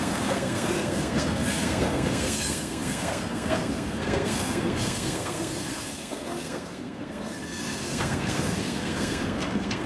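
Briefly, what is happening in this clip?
Freight train wagons (boxcars, tank cars and hoppers) rolling past: a continuous rumble of steel wheels on rail, with repeated knocks as wheels cross the rail joints.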